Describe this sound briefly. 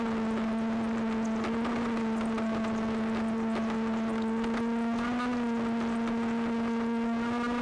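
Model A-10 Warthog's motor running at part throttle, a loud steady whine.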